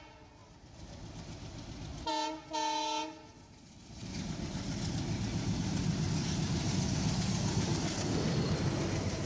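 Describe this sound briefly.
A freight locomotive's horn sounds a long blast.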